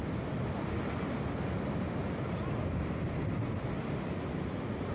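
Strong ocean surf breaking and washing over a flat rock shelf, a steady rush of water, with wind buffeting the microphone.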